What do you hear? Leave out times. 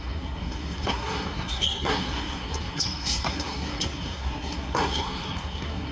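Tennis ball struck by rackets and bouncing on a hard court during a rally.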